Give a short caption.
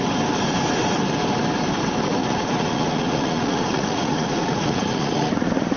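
Steady engine drone heard from inside an aircraft's cabin.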